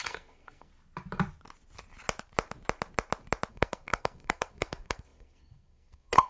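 Fingernails tapping quickly on the plastic tube of a sunscreen stick, about six sharp taps a second for some three seconds, after a brief rustle of its cardboard box. A single sharp click comes near the end.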